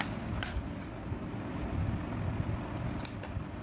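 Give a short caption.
Scattered sharp plastic clicks and taps as a toy helicopter's plastic remote control is handled and its battery compartment opened, over a steady low background hum.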